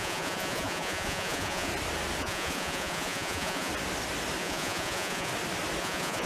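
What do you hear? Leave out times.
Steady, even outdoor background hiss.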